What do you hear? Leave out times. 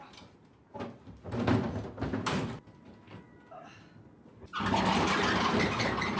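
Wooden bathroom cabinet knocking and bumping as it is carried down outdoor steps.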